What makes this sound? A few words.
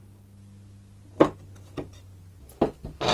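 wood handling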